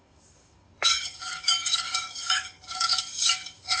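Metal spoon stirring sugar and dry flour in a glass baking dish, scraping and clinking against the glass so that the dish rings. The strokes start about a second in and come in uneven pulses, roughly two a second.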